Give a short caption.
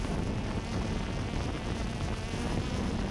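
DJI Phantom quadcopter's motors and propellers buzzing loudly at close range, heard from a camera mounted on the drone. The pitch wavers up and down throughout as the motors speed up and slow down to steer through the gates.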